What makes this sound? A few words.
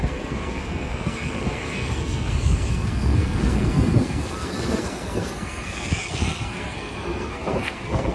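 wind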